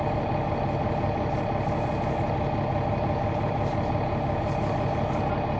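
Caterpillar C9 ACERT inline-six diesel of a 2004 Neoplan AN459 articulated bus, heard from on board, running at a steady, unchanging speed.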